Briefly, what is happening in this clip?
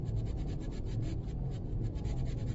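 Carmine colored pencil scratching on drawing paper as it shades, faint.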